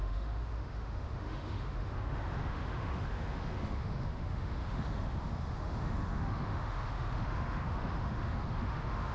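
Car driving on a rain-wet road: a steady low engine and road rumble with a hiss of tyres on wet asphalt that grows stronger about halfway through.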